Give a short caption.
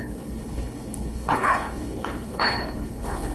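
Plastic rice paddle scooping sushi rice and knocking against a dish: three sharp taps with fainter clicks between, the last tap with a brief ring.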